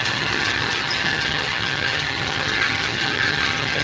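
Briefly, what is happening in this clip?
PVC shrink-film printing machine running steadily: a continuous mechanical clatter of rollers and drive.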